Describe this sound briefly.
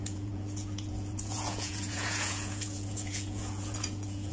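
Soft, intermittent rustling of thin lumpia wrappers being peeled apart and laid down by gloved hands.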